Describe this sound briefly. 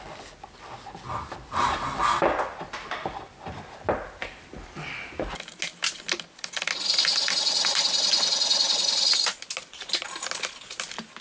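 Steel connecting-rod caps and bolts clinking and ringing as they are handled and set down on a workbench.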